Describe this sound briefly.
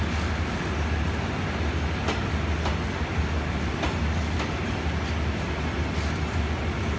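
Eastern & Oriental Express passenger carriages rolling slowly past: a steady low rumble of the moving train, with occasional light clicks.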